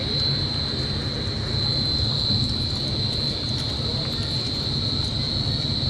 Rotermani air ventilation system, WLD - Toomas Thetlff : Rotermani air ventilation system, WLD
Tallinn, Estonia, 19 July 2011